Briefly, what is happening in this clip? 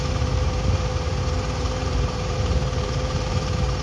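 Heavy diesel engine of a wind turbine blade transport vehicle running steadily.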